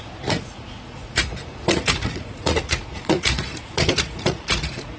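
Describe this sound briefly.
1/25-scale 1975 Cutlass model car being test-hopped.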